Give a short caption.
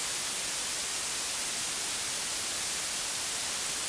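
Stereo white noise test signal: a steady, unchanging hiss spread evenly across the whole frequency range, the same in both channels.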